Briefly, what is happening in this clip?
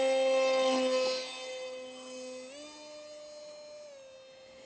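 The brushless motor of an electric foam park jet (GepRC GR2306 2750 kV turning a 6x3 prop on 4S) runs at high throttle with a steady, high whine.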